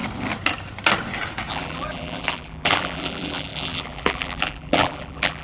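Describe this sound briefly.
Skateboards on asphalt doing flatground tricks: sharp clacks of tails popping and boards landing, at irregular intervals, with wheels rolling between them.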